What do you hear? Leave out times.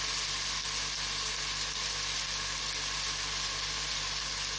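Chopped onion, green chilli and ginger-garlic paste sizzling steadily in hot mustard oil in an aluminium pressure cooker, stirred with a wooden spatula.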